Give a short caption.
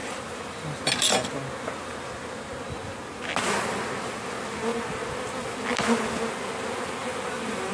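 Honeybees humming steadily over an open hive, with scattered sharp knocks and clicks of wooden frames being handled.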